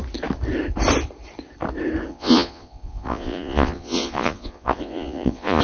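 A hiker's footsteps on a dry dirt and gravel trail, uneven steps about once a second.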